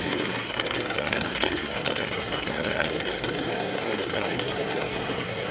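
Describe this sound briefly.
Buell 1125R's V-twin engine running under way with heavy wind rush on the mounted camera.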